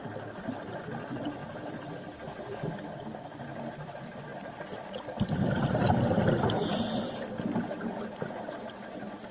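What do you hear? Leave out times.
Scuba diver breathing through a regulator, heard underwater.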